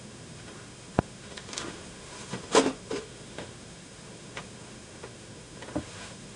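Handling noise from a hand-held recording device: a few irregular clicks and soft knocks, the loudest a short cluster about two and a half seconds in.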